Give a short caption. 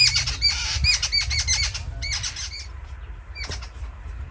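Birds calling in a tree.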